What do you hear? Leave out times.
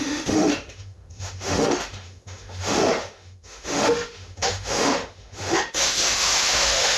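Rotary floor scrubber's motor humming.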